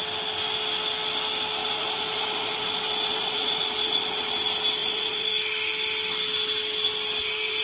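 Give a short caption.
Bosch 18 V cordless wet/dry vacuum running at full speed with a steady high whine.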